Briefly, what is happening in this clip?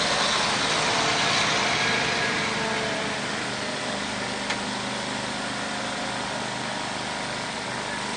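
Fire engine's water pump and engine running steadily.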